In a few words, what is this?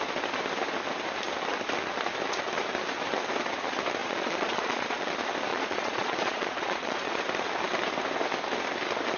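rain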